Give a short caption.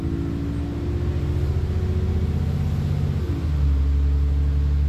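Alexander Dennis Enviro400 double-decker bus's diesel engine heard from on board, pulling hard under acceleration.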